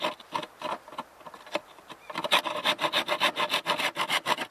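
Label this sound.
hand saw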